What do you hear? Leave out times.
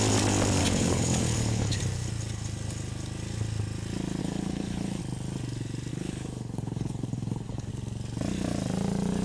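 Bashan 250 quad's engine running under way, revving up and easing off several times.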